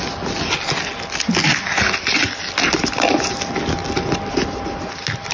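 A serrated knife cutting and scraping through packing tape and cardboard on a parcel, with tape being peeled back. Scattered small scrapes and taps, and one sharper click about three seconds in.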